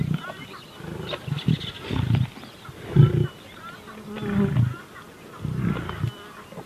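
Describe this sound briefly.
Lions feeding on a carcass, making short low growls and grunts over and over.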